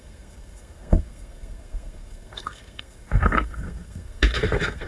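An underwater camera lifted out of the water: a single knock about a second in, then water splashing and sloshing around the camera in two bursts as it breaks the surface.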